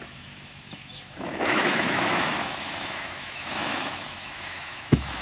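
Fresh dates poured from a crate into a wide iron wok of boiling water, the first step of making dry dates (chhuhara). About a second in, a loud rush of splashing and steam hiss sets in, then slowly dies away. There is a single sharp knock about four and a half seconds in.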